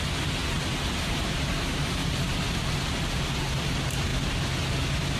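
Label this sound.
noise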